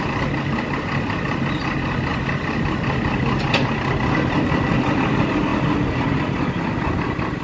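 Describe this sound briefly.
Diesel engine of a JCB backhoe loader running steadily while the machine works.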